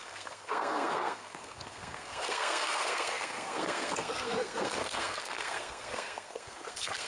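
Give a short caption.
Paddling an inflatable kayak.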